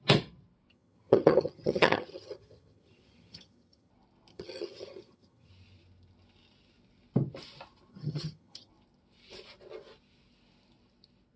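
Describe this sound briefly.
Metal knocks and clinks.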